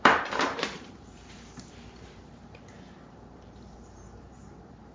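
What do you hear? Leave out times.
Plastic measuring spoon tapping and scraping against a glass bowl while mustard is spooned in: a single sharp knock.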